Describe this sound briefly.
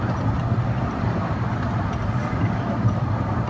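1905 Cagney Brothers miniature steam train running along its track, heard from on board the passenger cars: a steady rumble and rattle of the train in motion.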